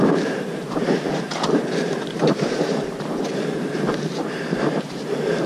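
Footsteps on a muddy dirt trail, irregular steps about one or two a second, over a steady rustling hiss of air and clothing.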